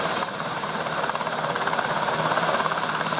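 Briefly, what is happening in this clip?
Sikorsky UH-60 Black Hawk helicopter running on the ground: its twin turbines and turning rotor make a loud, steady noise with no change in pitch or level.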